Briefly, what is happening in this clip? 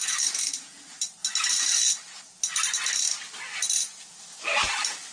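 Spinning fishing reel cranked in short whirring spells as a small northern pike is reeled up through an ice hole.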